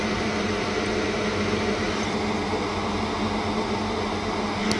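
Steady electrical hum and fan whir from a running SMD board preheater, with one faint click near the end.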